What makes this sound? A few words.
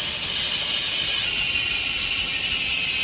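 bicycle hub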